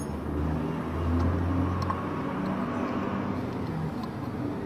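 Low, steady engine rumble of a motor vehicle running nearby, swelling a little between one and two seconds in and then easing.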